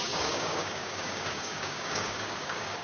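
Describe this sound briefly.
A few sharp clicks and knocks of a door latch and door being opened.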